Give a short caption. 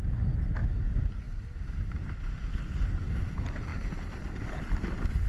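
Wind rumbling on the action camera's microphone and a sled hissing over packed snow during a run down a hill. It starts abruptly and stays loud throughout.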